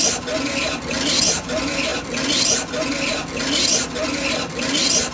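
Funsun DTF printer's print-head carriage shuttling back and forth across the film as it prints: a rasping whir with each pass and a brief dip at each turnaround, about every 0.6 s.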